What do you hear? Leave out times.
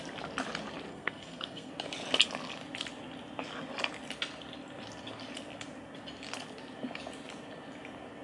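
Pork stew bubbling and crackling at a simmer in an open pot, stirred with a wooden spoon, with light knocks of the spoon against the pot.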